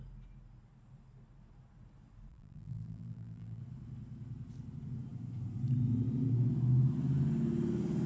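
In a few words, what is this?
vehicle engine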